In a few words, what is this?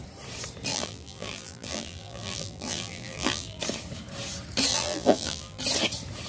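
spatula stirring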